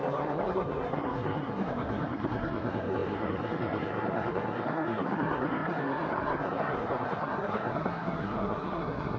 37 / Caterpilar / Toulouse - France
EREsecondERE/cortex- Mere/Dans la zone de lHippocampe_TTM2LMR-reflect_installation 2010
1 August 2010